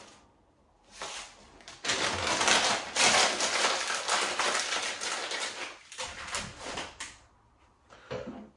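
Dry rustling and rubbing for about four seconds, handling noise as the groundbait is dealt with, followed by a few light taps and knocks on the table.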